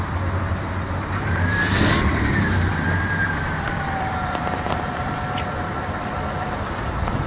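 A car engine idling, heard from inside the car as a steady low rumble. A faint whine rises about one and a half seconds in, then slowly falls and levels off, with a short hiss near its peak.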